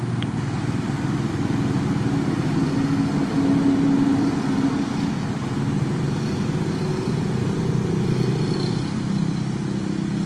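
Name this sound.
traffic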